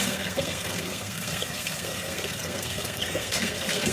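Kitchen tap running into a sink while things are rinsed under it, with a couple of sharp knocks.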